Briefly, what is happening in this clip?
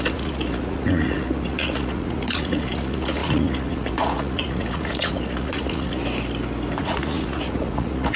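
Close-up chewing and mouth sounds of a person eating a soft forkful of food, with scattered small clicks and a few louder smacks, over a steady low hum.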